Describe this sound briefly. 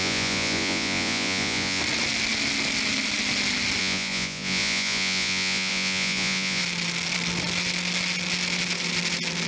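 Onboard sound of a sports motorcycle engine pulling away from a standstill on a wet track.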